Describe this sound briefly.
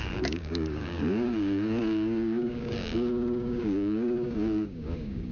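Motocross dirt bike engine revving up and down again and again as the throttle is opened and closed, with a few sharp knocks along the way.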